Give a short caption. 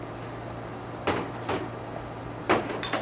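Wooden spatula knocking and scraping in a metal saucepan of simmering milk soup, with the pan clattering as it is shifted on the gas stove grate.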